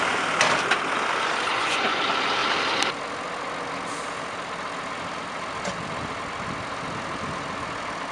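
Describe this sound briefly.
Diesel engines of a farm tractor and a MAN semi-truck running together as the tractor tows the stuck truck with a strap.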